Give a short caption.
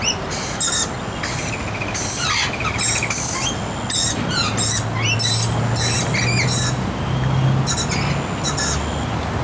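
Chirping and chattering of feeding birds, rainbow lorikeets among them: many short high-pitched calls in quick succession.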